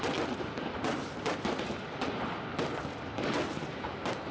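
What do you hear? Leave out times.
Fireworks display: aerial shells bursting in a rapid, near-continuous barrage of bangs with no pauses.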